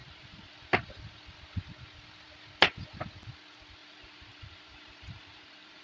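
Steel knife knocking sharply on a wooden cutting board while cutting bottle gourd, loudest about one second and two and a half seconds in, with softer thuds between. After that only faint soft sounds remain while the gourd is peeled with a small knife.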